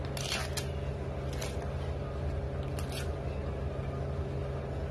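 Dry bay leaves being torn and broken by hand, giving three short crisp crackles over a steady low hum.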